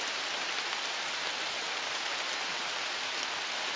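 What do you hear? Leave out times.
Heavy summer rain falling on a weeping willow and the grass beneath it: a steady, even hiss with faint scattered drop ticks.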